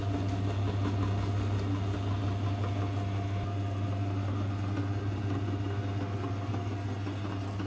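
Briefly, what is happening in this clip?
Electric meat grinder running with a steady low hum while it pushes ice cream through its cutting plate.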